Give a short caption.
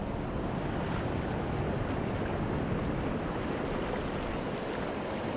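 Ocean surf washing over shallow sand.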